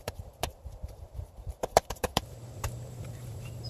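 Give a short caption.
Wet mud being slapped and packed by hand onto the base of a log wall.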